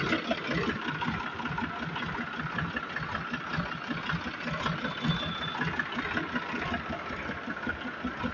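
Sonalika DI 750 tractor's diesel engine idling steadily, with a rapid, even beat.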